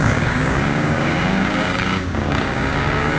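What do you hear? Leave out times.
Yamaha RX-King 135 cc two-stroke single running through a stock-style aftermarket exhaust while riding in traffic.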